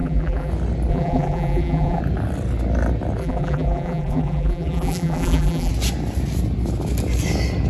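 Kitten purring: a steady low rumble, with a few faint clicks in the second half.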